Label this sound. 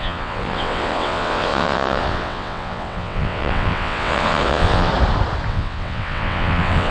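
waves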